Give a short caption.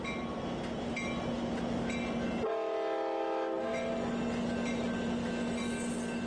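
Amtrak California F59PHI diesel locomotive sounding its horn in three blasts as it departs and passes a grade crossing.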